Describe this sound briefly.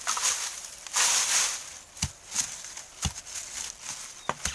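A metal blade chopping and digging into the soil at the base of a bamboo shoot, about eight sharp irregular blows, with dry bamboo leaves rustling between them.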